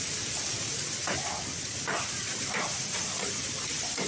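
A machete chopping into the soft, fibrous trunk of a banana plant: five sharp hacks, a little under a second apart, over a steady high hiss.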